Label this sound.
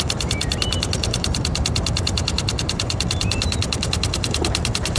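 sprinkler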